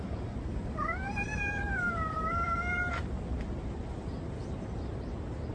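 A domestic cat giving one long meow of about two seconds, rising a little in pitch, then levelling off before it stops abruptly.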